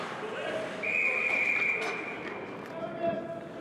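Ice hockey referee's whistle blown once, a single steady high blast of about a second starting about a second in, stopping play, with voices around it.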